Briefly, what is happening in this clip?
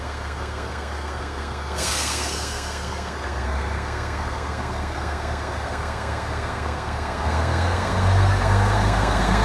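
Koumi Line diesel railcar idling steadily at the platform.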